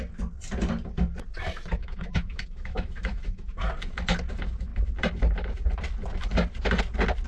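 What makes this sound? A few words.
hand tools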